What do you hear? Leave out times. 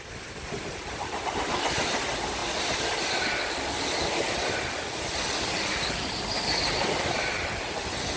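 Great Western Railway Hitachi Intercity Express Train passing close by on the sea-wall line.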